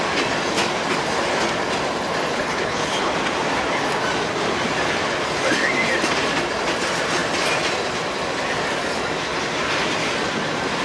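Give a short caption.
CSX mixed freight train's tank and covered hopper cars rolling past, steel wheels clattering steadily on the rails with a few short squeals.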